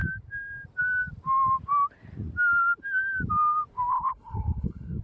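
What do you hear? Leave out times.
A person whistling a tune: a run of short, clear notes that move up and down and step lower overall, ending on a longer held note. Gusts of wind rumble on the microphone underneath.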